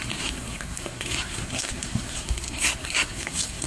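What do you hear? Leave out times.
Prairie dog biting and chewing Korean melon (chamoe), picked up close by a clip-on microphone on its body: a quick, uneven run of small clicking bites.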